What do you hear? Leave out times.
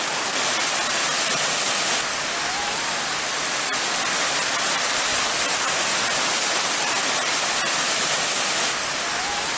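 Sea surf.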